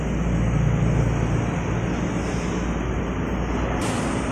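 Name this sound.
background noise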